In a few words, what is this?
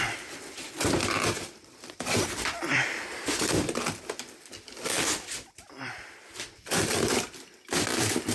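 hammer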